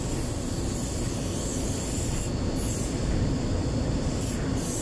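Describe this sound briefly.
Aerosol spray can hissing in long bursts onto a metal hydraulic fitting.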